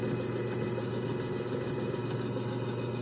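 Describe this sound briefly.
JFJ Easy Pro disc repair machine running a timed cycle: a steady, unchanging motor hum and whir.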